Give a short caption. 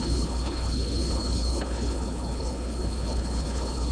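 Steam cleaner jetting steam onto a truck cab floor, a steady hiss over a deep hum.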